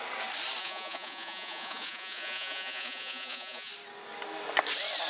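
ProEkco EP6411 700 W electric polisher with a sandpaper disc sanding a wooden board, played back sped up about five times, so the motor and the rubbing of the disc sound fast and high. The sound dips briefly about four seconds in, and a sharp click follows.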